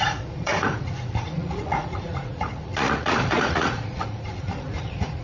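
Spatula scraping and pressing crumbly roasting gram flour in a non-stick pan, breaking up its lumps: faint scattered scrapes and taps, busiest a little past halfway.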